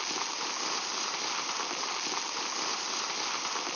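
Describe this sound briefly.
Fine sand trickling steadily through a glass hourglass, a dense, even hiss that does not change.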